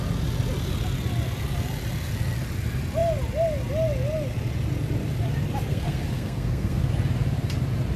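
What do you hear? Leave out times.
Busy outdoor market ambience: a continuous low rumble of motorbike and traffic engines, with scattered snatches of distant voices and chatter.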